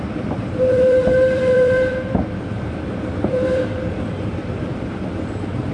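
A small narrow-gauge park-railway locomotive sounds its warning signal: one long steady blast about half a second in, then a short blast about a second after it. Underneath, the train rumbles along the track with a few clicks from the wheels.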